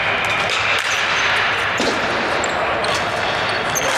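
Ball hockey play: sticks and ball clacking on a hard floor, several sharp knocks over a constant rumble of play, with players' voices.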